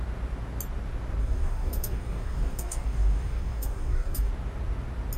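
A computer mouse clicking about six times, a second or so apart, some of them quick double clicks, over a low steady hum.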